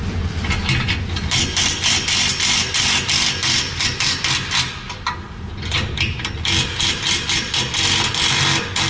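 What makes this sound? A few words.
impact driver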